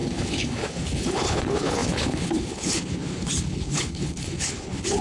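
A knife cutting through the flesh and fat of a pig carcass: faint, scattered small clicks and crackling handling noises, with one sharper click about two seconds in.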